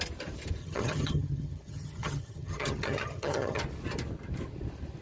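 Plastic shopping bags rustling and items being moved and knocked about on a table, in short irregular bursts.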